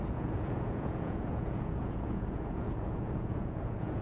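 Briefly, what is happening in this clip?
Car ferry's engines running steadily as the ship heads out of harbour: a constant low hum under an even rush of noise, with no change in level.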